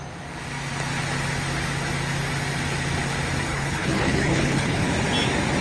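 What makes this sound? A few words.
diesel engine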